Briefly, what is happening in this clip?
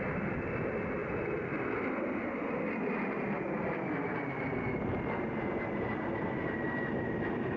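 Twin turbofans of an Embraer regional jet climbing out overhead after takeoff: a steady jet roar that grows a little louder.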